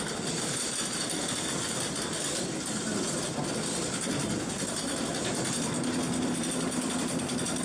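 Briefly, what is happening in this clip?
Toei 6300-series subway train standing at the platform with its doors open.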